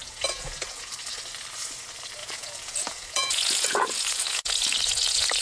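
Mustard oil sizzling in a wok over a wood fire while a metal spatula scrapes the pan, lifting out fried potato wedges and green tomatoes. The sizzling grows much louder a little over three seconds in.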